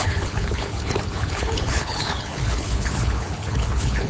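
A group of puppies eating soft food from plates, with scattered small clicks and smacks of lapping and chewing.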